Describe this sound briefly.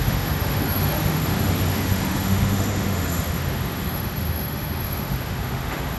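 Steady city street traffic: cars passing and idling.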